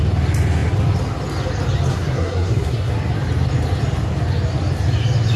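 Wind buffeting the microphone with a steady low rumble over a faint hiss of monsoon weather outdoors. Faint bird chirps come through, mostly near the end.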